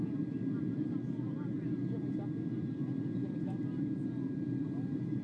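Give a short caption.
Jet airliner cabin noise in flight: the steady low rumble of the engines and rushing air, with a faint steady high whine over it.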